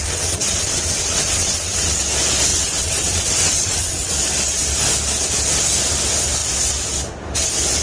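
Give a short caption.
Paint spray gun hissing steadily as it lays paint on a truck door.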